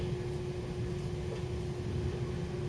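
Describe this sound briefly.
Running noise of a passenger train heard from inside the carriage: a steady low rumble from the wheels and track.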